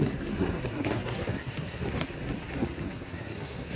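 Kick scooter tyres rolling over a wet gravel road with a steady crunch and crackle, with wind buffeting the microphone.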